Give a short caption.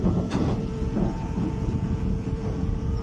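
Hydraulic straw baler running with a steady hum.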